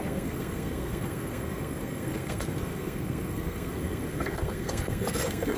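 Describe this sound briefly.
Shop heater running, a steady low noise, with a few light knocks from bolting up the bumper.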